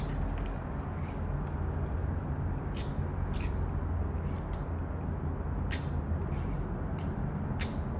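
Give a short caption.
Light metal toy handcuffs being worked by hand.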